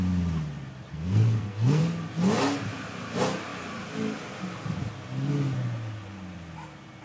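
A 2000 BMW 540i's 4.4-litre V8 through a new Magnaflow exhaust, revved in a series of quick throttle blips that fall back to idle between each. The two strongest revs come about two and a half seconds in.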